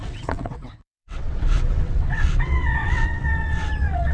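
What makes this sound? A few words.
rooster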